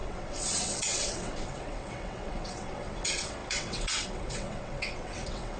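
Noodles slurped about half a second in, then wooden chopsticks clicking and scraping against a plate several times, the sharpest click past the middle.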